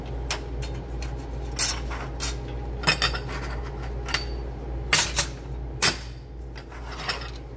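Metal plates and a copper backing piece being set and shifted on a steel welding table: a string of irregular sharp clinks and knocks over a steady low hum.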